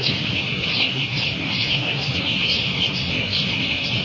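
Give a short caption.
Many young domestic chicks peeping together: a dense, unbroken chorus of short, high-pitched cheeps.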